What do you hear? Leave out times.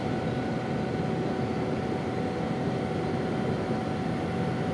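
Steady machinery drone from a large bulk carrier's engines as it comes alongside the berth, with a faint steady whine running through it.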